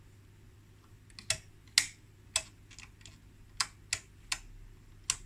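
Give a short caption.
Front-panel toggle switches and rotary switch detents of a 1980 Trio CS-1352 oscilloscope being flipped and turned by hand.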